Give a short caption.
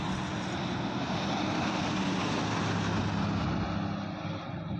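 Intercity coach bus driving past at highway speed.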